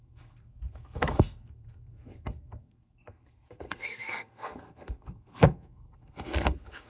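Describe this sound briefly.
Irregular thunks, clicks and clatters of hands working on the 2009 Honda Accord's plastic engine air filter housing, with a low steady hum underneath.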